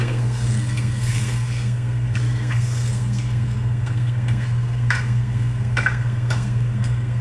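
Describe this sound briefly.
Plastic spatula stirring vegetables in a nonstick frying pan, with scattered knocks and scrapes against the pan.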